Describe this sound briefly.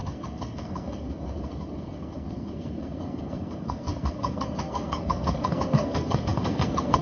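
Miniature ride-on live steam locomotive working with a rapid, even beat of exhaust chuffs that grows steadily louder as it approaches.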